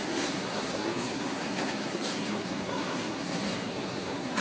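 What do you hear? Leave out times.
Demolition excavators' diesel engines running with a steady hum, with scattered sharp cracks and clatter as concrete and metal are broken off the building by the excavator's crushing attachment.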